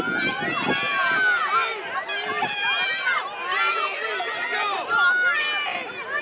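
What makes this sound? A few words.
crowd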